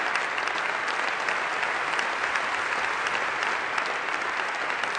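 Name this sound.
applause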